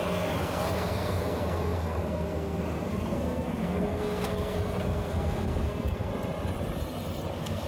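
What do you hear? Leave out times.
Case TV450 compact track loader's diesel engine running steadily under load as it pushes and grades dirt, its whine dipping in pitch and recovering several times as the load changes.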